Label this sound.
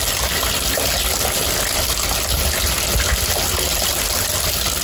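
tap water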